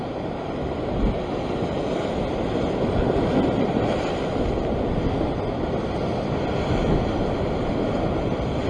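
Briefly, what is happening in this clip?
Ocean surf surging and breaking against a sandstone rock shelf: a steady wash with a few heavier low thumps, and wind buffeting the microphone.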